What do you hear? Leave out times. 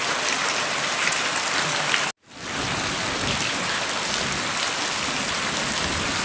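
Steady rain falling, an even dense hiss.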